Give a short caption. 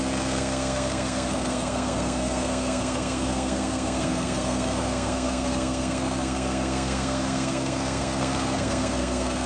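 A Batala wheat thresher running steadily at threshing speed, driven through a PTO shaft by a New Holland Fiat 480 tractor's diesel engine: a continuous, even mechanical drone and hum as it threshes wheat.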